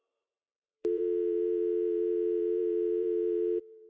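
Telephone dial tone: one steady, unbroken hum starting about a second in and cutting off sharply near the end, with a brief fading echo.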